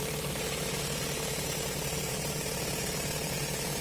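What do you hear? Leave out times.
Pressure washer's engine running steadily under the hiss of water jets from a rotary Sprintjet surface cleaner spraying a concrete path. The hiss changes in tone now and then as the cleaner moves over the surface.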